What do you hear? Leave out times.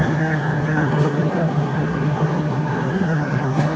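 Cabin noise inside a Boeing 787 airliner in flight: a steady rush of engine and airflow.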